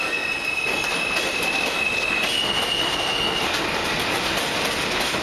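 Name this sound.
subway train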